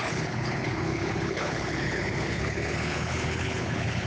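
Motorbike engine running close by over a steady hum of street traffic, with a single light click partway through.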